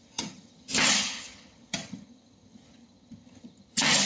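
Nail gun firing a nail to tack panel moulding to the wall: one loud sharp shot about a second in, with lighter knocks shortly before and after it.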